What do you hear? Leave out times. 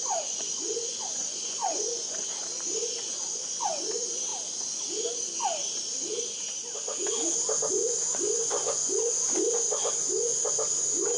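Tropical rainforest night chorus: insects trilling steadily and high, over runs of short, falling call notes from frogs lower down.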